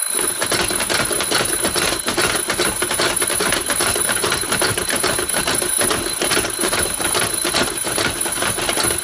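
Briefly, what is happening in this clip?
Mechanical twin-bell alarm clock going off: its hammer rattles rapidly against the bells in a continuous loud ring.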